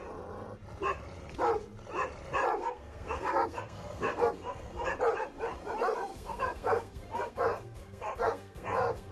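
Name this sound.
dog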